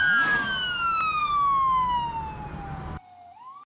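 Emergency vehicle siren wailing, its pitch falling slowly over about three seconds before it is cut off suddenly. A faint rise in pitch follows near the end.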